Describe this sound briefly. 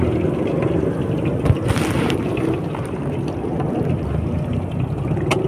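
Street traffic running steadily, with engine rumble, mixed with oil bubbling in a frying wok.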